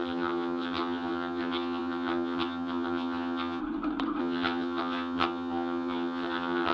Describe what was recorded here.
Here in this desertic land, there's an enclosure, where farmers put dead bodies as sheeps or cows. As this, vultures can eat. I began to record the fence with contact microphones, but a strong snow began to fall, with an atrocious cold wind. The sound ? It just makes something weird I didn't want to erase, as it was so strange to be with dead bodies in a so desertic and hostile place...